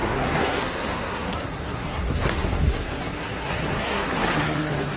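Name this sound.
boat wake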